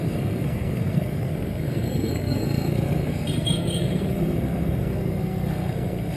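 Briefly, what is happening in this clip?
Steady low rumble of a motor scooter ride through dense street traffic, heard from the moving scooter.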